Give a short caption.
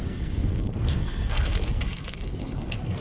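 Wind rumbling on the microphone, with a few short splashes of water.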